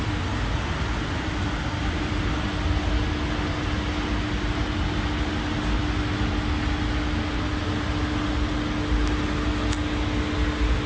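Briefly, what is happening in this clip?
Paint spray booth ventilation running.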